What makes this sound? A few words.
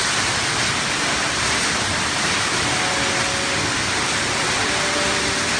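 waterfall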